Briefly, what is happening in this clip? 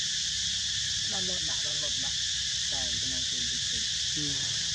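Insects singing in a steady, unbroken high-pitched chorus.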